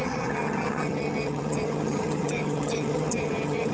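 Steady cabin noise of a jet airliner in flight, engines and airflow making an even rushing sound with a steady hum under it.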